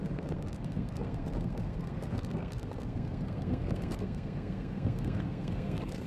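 Car driving on a wet road, heard from inside the cabin: a steady low rumble of tyres and engine, with many sharp, irregular ticks of freezing rain striking the windshield.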